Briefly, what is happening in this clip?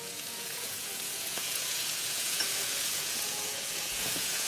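Spinach stir-frying in a very hot non-stick pan.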